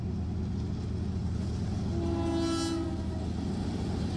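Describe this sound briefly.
Arconic No. 9, a diesel switcher locomotive, sounds its multi-note horn in three blasts: long, short, long. This is its warning for the road crossing, heard over the steady running of its engine.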